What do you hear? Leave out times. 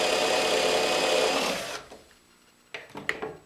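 Cordless drill with a Forstner bit boring a shallow round relief into a wooden jig piece: two steady runs of motor whine and cutting.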